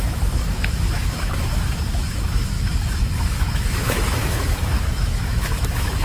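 Steady low rumble of wind buffeting the microphone by open sea water.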